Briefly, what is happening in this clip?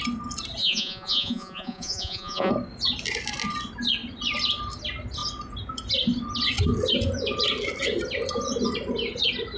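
Many small birds chirping continuously in rapid short calls. A few sharp knocks and scrapes from a hand trowel working soil into a small plastic plant pot.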